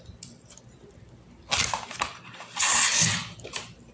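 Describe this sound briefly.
Eating and table-handling noises: a metal fork clicking against a plastic food container.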